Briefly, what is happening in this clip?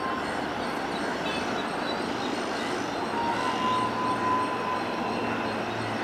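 Distant WAP7 electric locomotive and its train approaching.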